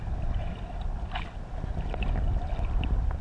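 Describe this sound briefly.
Muffled sound of water heard by a camera underwater: irregular sloshing and bubbling near the surface, with a few sharp clicks and a steady hum beneath.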